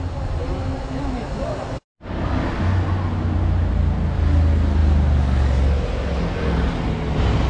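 Road traffic: cars passing with a steady low rumble that swells in the middle, with faint voices. The sound drops out for a moment about one and a half seconds in.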